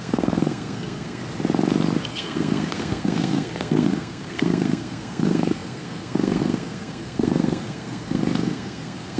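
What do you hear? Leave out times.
Flame point Siamese cat purring while it dozes.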